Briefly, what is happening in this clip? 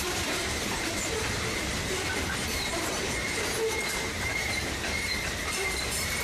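Freight cars rolling steadily past close by: a continuous rumble of wheels with clicking over the rail joints.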